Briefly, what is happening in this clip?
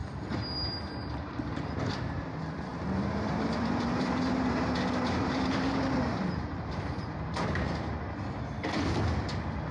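Peterbilt garbage truck's diesel engine revving up and dropping back several times.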